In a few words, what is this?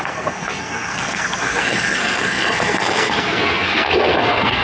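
footsteps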